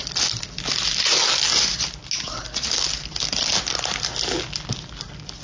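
Paper sandwich wrapper crinkling and rustling as it is peeled back and handled, with a loud burst of crinkling about half a second in, then quieter scattered crackles as she bites into the sandwich.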